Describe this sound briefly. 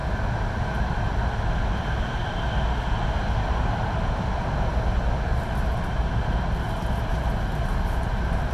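Cabin noise of a Hokkaido Shinkansen train running at speed, heard from inside a passenger car.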